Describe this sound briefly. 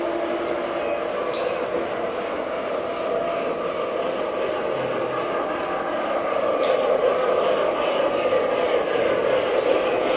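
LGB garden-scale model train running on its track.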